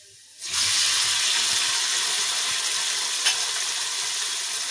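Marinated chicken pieces dropped into hot ghee in a frying pan, setting off a loud, steady sizzle that starts suddenly well under a second in.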